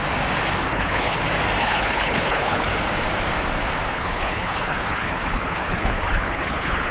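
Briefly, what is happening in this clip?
Airbus A350-900's Rolls-Royce Trent XWB jet engines, heard at a distance as the airliner lands and rolls out along the runway.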